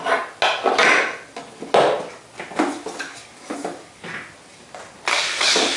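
Metal hinge clamps being picked up and set down on a laminated board: a series of separate knocks and clinks with a scraping slide partway through and a sharp click near the end.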